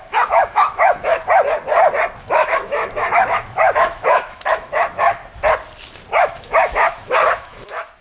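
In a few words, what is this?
dog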